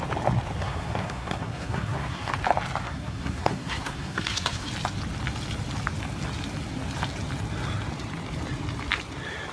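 Toyota Tacoma pickup backing slowly down a gravel boat ramp with a jet-ski trailer. A low, steady rumble runs throughout, with scattered crunches and ticks of gravel.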